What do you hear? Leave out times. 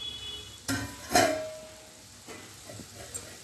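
A steel lid is lifted off a cooking pot with a cloth and put down: a scrape and rustle.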